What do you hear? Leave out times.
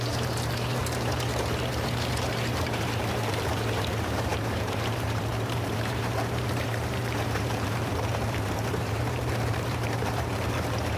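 Boat motor running steadily with a low hum as the hull breaks through thin ice, with a constant crackling and clinking of ice sheets breaking up.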